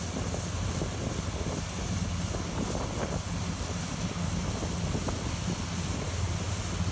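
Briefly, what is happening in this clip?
1960 English-built Allis-Chalmers Gleaner EA combine harvester running steadily while cutting and threshing wheat, its engine and threshing machinery giving a constant low running sound.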